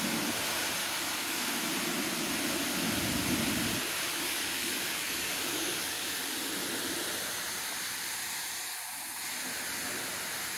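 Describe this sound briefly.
Steady rushing noise of the flooded Bagmati River in spate, muddy floodwater churning and pouring over a weir.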